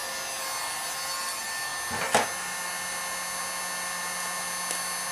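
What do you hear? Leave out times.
Electric heat gun's fan running steadily with a constant hum, while a handful of sharp clicks and knocks come from the grille and vinyl being handled on the aluminium work platform.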